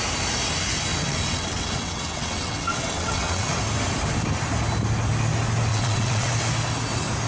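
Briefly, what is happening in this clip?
Freight train of hopper cars rolling past: a steady rumble and clatter of steel wheels on the rails.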